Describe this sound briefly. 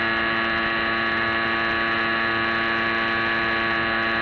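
The HobbyZone Champ RC plane's small electric motor and propeller running steadily under power, recorded close up by the camera on the plane.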